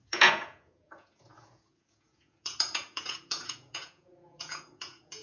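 A kitchen utensil knocking and scraping against a glass mixing bowl as diced meat is tipped onto the shredded vegetable filling. There is one loud clatter about half a second in, then a quick run of about eight sharp knocks over the last three seconds.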